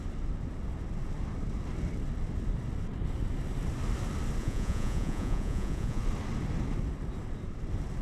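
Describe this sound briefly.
Wind rushing over an action camera's microphone as a tandem paraglider flies.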